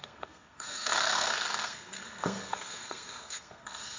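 Cordless drill running for about a second as it drives a screw into the underside of an office chair seat, followed a moment later by a single sharp knock.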